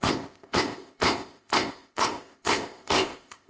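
WE Mauser M712 gas blowback airsoft pistol firing eight evenly spaced shots, about two a second. It is running on the last of the gas in a cold magazine that was not topped up: every BB fires, but there is not enough gas to lock the bolt open after the last shot near the end.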